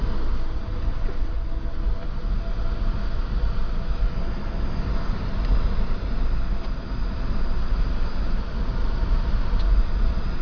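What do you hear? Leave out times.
Steady engine and road noise inside the cabin of a four-wheel-drive Jeep as it drives, a constant low rumble with a faint hum over it.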